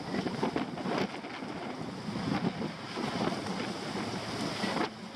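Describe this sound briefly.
Water rushing and splashing along the hull of an outrigger boat under way at sea, with wind buffeting the microphone.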